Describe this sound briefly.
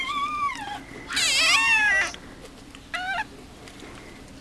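Newborn Mame Shiba puppy crying in high-pitched squeals.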